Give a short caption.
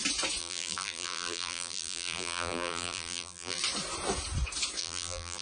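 Water from a garden hose running into and through a fish pump filter canister as it is rinsed out.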